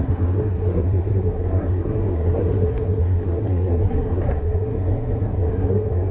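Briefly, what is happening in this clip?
Steady wind rush and rumble on a GoPro action camera mounted on a moving bicycle, with tyre noise from the road, loud and unchanging throughout.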